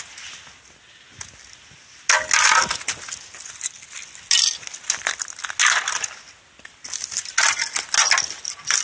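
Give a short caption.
Thin sheet ice over a puddle cracking and crunching under rubber boots, in irregular bursts of crisp, high crackling as the ice shatters into shards.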